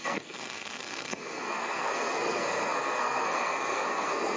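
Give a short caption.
Electric arc welding: a few short bursts of arc.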